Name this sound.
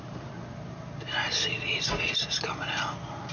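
whisper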